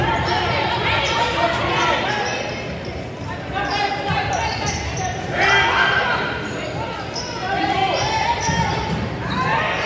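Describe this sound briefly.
Gym sound of a basketball game.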